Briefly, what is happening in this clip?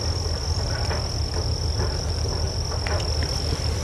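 Insects trilling steadily at one high pitch, without a break.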